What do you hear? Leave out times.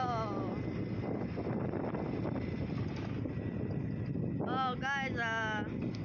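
A vehicle's engine running steadily as it drives along, with wind buffeting the microphone.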